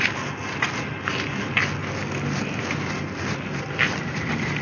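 Footsteps scuffing along a gritty road while walking, with a few irregular light, sharp clicks.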